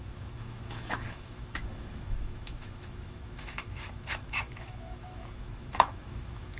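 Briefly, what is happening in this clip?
Scattered light clicks and taps from handling plastic lip-balm containers and a metal tool over glass dishes of crumbled eyeshadow.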